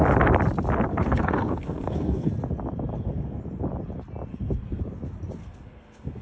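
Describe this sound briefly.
Dog rustling through grass as it paws and noses at a garter snake, with wind noise on the microphone.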